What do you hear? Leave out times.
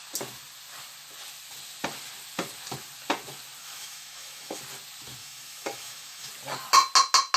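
Sausage, bacon and spinach stir fry sizzling in a frying pan as it is stirred with a wooden spatula, the spatula knocking against the pan now and then.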